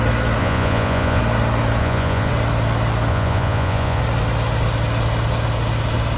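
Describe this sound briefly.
Diesel tractor engines running under load as a Swaraj 735 FE tows two chained Mahindra tractors and a trolley through sand.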